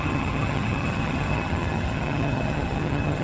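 Steady hum of a metro train standing at the platform with its doors open, with a thin high whine held steady over it.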